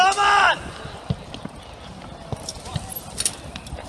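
Loud shouts from voices on the sidelines during the first second. After that only low background sound from the pitch, with a few scattered faint thumps.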